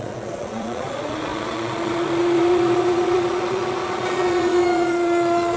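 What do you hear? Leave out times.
Router table with a straight bit.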